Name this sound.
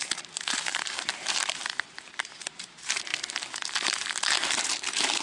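plastic bag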